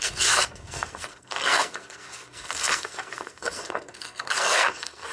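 Knife blade slicing through a sheet of paper in a paper cut test of a nearly sharpened edge: about four quick swishing, rasping cuts roughly a second apart.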